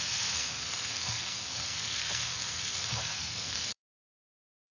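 Sauce-coated fried chicken pieces sizzling in a frying pan, a steady hiss that cuts off suddenly about four seconds in.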